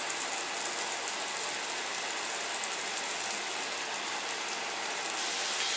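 Lamb chops sizzling steadily in hot olive oil in a cast iron skillet, a continuous crackling hiss. The sizzle grows slightly about five and a half seconds in as a second chop is laid into the pan.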